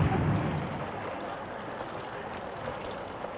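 A front door shuts with a thump, followed by a steady hiss of falling rain.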